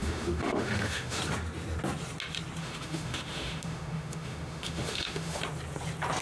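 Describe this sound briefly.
Golden retriever puppies playing with a cardboard tube on a vinyl floor: scattered knocks, taps and scuffs from paws and the tube, with the odd small puppy noise, over a steady low hum.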